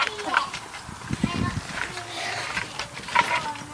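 A child bouncing and landing on a trampoline mat: soft thumps and knocks, the heaviest about one and a half seconds in.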